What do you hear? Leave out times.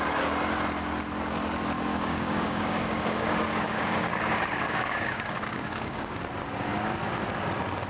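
Several quad bikes (ATVs) ride past one after another on a muddy track, their engines running at low revs.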